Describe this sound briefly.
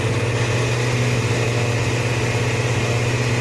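A warm motorcycle engine idling in neutral with its revs hunting.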